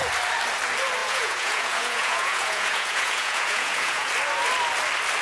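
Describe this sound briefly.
A large audience applauding steadily, with a few voices calling out in the crowd.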